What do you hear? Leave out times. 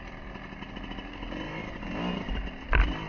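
Dirt bike engine running at low revs, its pitch wavering up and down with the throttle, while the bike clunks and rattles over rocks on a steep descent.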